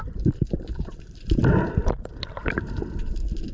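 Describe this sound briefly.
Scuba diver breathing underwater through a regulator.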